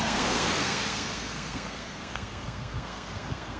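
Car tyres hissing on a wet asphalt road as a car passes close by, the hiss loudest in the first second or so and then easing off into a steadier background of traffic on the wet road.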